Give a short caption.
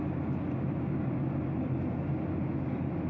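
Jet airliner cabin noise in flight, heard inside the cabin: the turbofan engines and the airflow make a steady, unbroken roar with a low hum under it.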